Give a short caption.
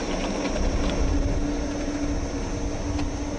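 Heavy semi-truck's engine running as it drives along a dirt road, getting louder as it comes closer.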